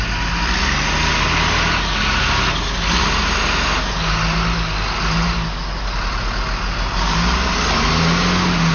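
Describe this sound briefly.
Caterpillar IT28F wheel loader's diesel engine working under load, its revs rising and falling as the bucket lifts and swings, with the hydraulics whining.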